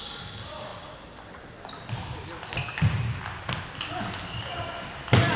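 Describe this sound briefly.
A table tennis rally in a reverberant gym hall: the celluloid ball clicks off paddles and the table, and rubber-soled shoes squeak briefly on the wooden floor.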